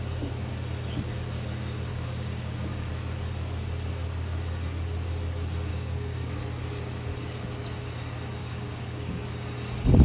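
Steady low machinery hum, like the ventilation or air-handling plant heard inside the steel compartment of a museum submarine. About nine and a half seconds in, a short loud jumbled burst lasting under a second stands out above it.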